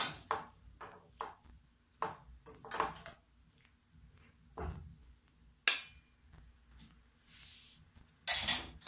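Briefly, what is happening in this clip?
Metal slotted spatula scraping and clinking against a wok as cauliflower florets are stirred and tossed, in irregular strokes with a few louder knocks.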